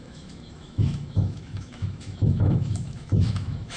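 Biting into and chewing a fried chicken wing: after about a second of quiet, a run of four or five soft, sudden crunching thumps.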